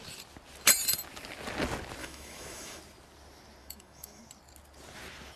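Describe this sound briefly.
Metal tent pegs clinking as a tent's fly sheet corner is pegged out.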